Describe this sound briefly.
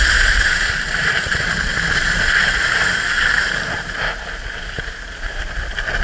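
Skis scraping over packed snow with wind rushing over the helmet-mounted microphone.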